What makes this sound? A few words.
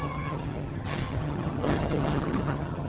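cat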